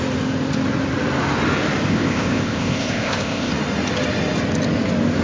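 Steady low hum of a running vehicle engine with traffic noise, growing a little louder near the end, with a few faint clicks.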